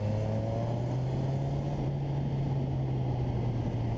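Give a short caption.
Motorcycle engine running under heavy wind rush on the microphone, its note slowly rising and falling with the throttle through the bends.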